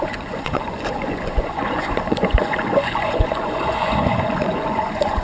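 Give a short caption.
Muffled underwater sound heard through a camera held below the surface: a steady low wash of water with faint gurgling.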